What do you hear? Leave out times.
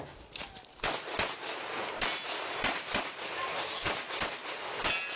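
Pistol shots fired rapidly through a practical shooting stage: dozens of sharp cracks, many in quick pairs, with short pauses between strings.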